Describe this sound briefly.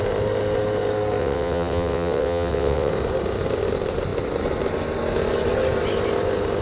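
Small gas scooter (goped) engine running at steady high revs on the move, with road and wind noise.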